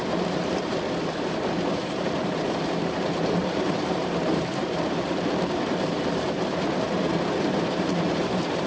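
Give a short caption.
Rain beating steadily on a car, an even, unbroken wash of drops on the body.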